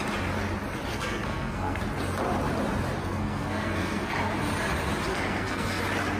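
Ice hockey game in an indoor rink: a steady low hum under scattered clicks and knocks of sticks and puck, with distant voices.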